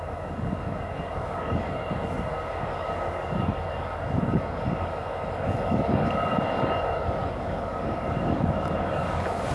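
Illinois Central diesel locomotive's engine running steadily as it slowly approaches pulling a train of tank cars: a continuous drone with a high steady tone above it and irregular low thumps.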